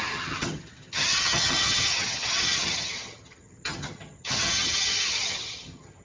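Cordless power tool running in two bursts of about two seconds each, backing out the bolts that hold a pickup's front grille.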